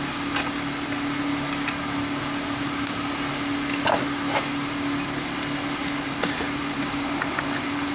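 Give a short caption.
Scattered small metallic clicks and taps of a screwdriver and carburetor parts being handled on a steel workbench while the accelerator pump jet cluster is fitted, over a steady low hum.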